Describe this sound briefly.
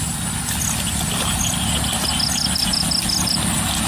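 Insects chirping.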